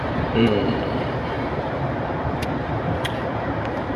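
Steady road and engine noise inside a moving car's cabin. A brief voice sound comes about half a second in, and two faint clicks come in the second half.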